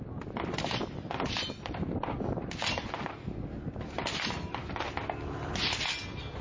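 Scattered rifle and pistol shots from shooters elsewhere on an outdoor range, sharp reports at irregular spacing, some in quick pairs, over steady low background noise.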